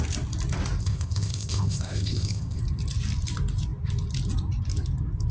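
Foil wrappers of Pokémon trading card booster packs crinkling and tearing as they are opened, with many quick crackles, and cards handled in between.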